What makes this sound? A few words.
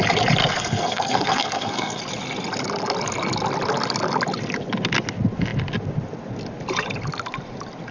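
pouring water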